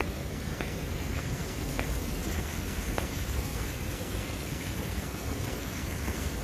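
Water-wall fountain: a sheet of water pouring down a glass panel with a steady, rain-like rush.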